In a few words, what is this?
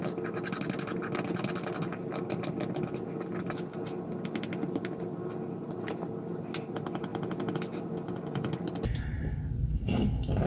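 tool scraping plastic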